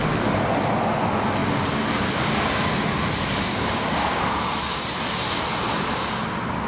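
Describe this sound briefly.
Aston Martin DB9's V12 engine running at low revs as the car rolls slowly, under steady wash-bay and traffic noise.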